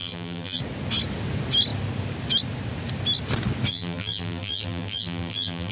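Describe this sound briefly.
Yellow-vented bulbul nestlings begging for food.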